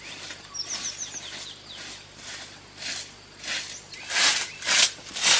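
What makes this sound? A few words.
wood handling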